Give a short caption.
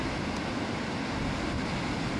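Wind buffeting the microphone over the steady wash of breaking surf.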